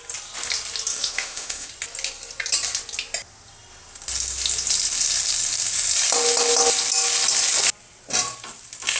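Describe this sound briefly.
Chopped vegetables sizzling in hot oil in an aluminium karai while a metal spatula stirs and scrapes them.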